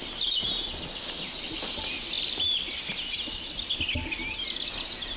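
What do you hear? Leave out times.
Several small songbirds chirping and twittering continuously in quick repeated trills.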